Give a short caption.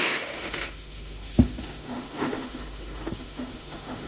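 Dried black-eyed beans pouring into a plastic bowl, rattling and clattering in several separate bursts as each lot goes in.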